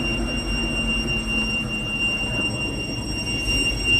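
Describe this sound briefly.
A cicada singing: a steady, high-pitched whine held on one pitch.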